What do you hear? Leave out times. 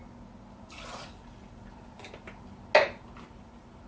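Soft pour of liquor from a jigger into a cocktail shaker.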